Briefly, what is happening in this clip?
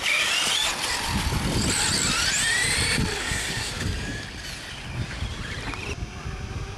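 Radio-controlled cars being driven hard, their motors whining and rising and falling in pitch as they speed up, slow and pass by.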